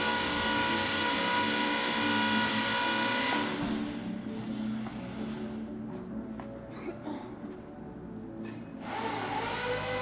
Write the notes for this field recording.
today is Lithuanias National Day. some concert heard in the distance and people still working at home...